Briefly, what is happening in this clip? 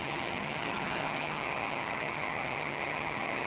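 CRH2C high-speed electric multiple unit running through the station at speed without stopping.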